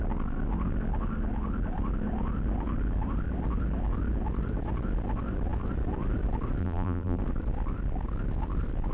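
Emergency siren on a fast yelp, a rising wail repeated about two and a half times a second without a break, over a steady low rumble.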